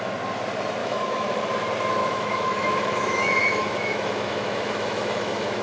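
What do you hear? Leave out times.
SBB Cargo shunting locomotive rolling past on the rails, its engine running and wheels on the track.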